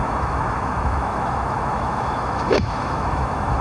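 A nine-iron striking a golf ball off the turf: one sharp, brief click about three-quarters of the way through, over steady background hiss.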